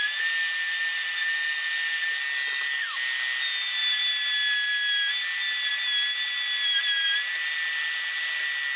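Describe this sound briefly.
Makita trim router running at a high whine while routing hinge recesses through a hinge jig, its pitch dipping briefly as it cuts.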